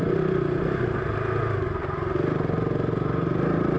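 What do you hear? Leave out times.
KTM RC 200's single-cylinder engine running as the bike is ridden, its note rising and dipping with the throttle.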